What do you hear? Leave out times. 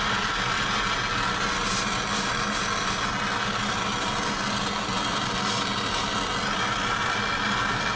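Jeweler's soldering torch burning with a steady, even hiss as its flame warms a silver ring shank before soldering.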